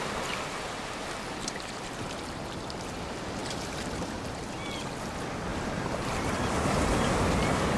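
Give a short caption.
Ocean surf.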